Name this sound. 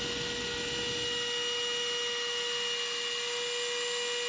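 electric fan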